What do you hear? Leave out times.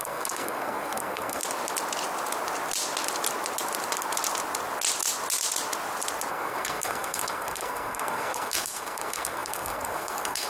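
Small kindling fire of split wood sticks crackling and popping.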